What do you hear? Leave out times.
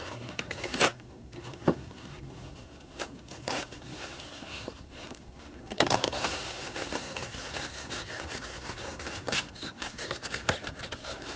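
Stiff cardstock petals being handled, bent and pressed together by hand.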